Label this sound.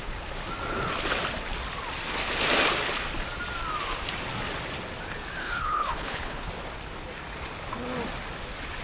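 wind and water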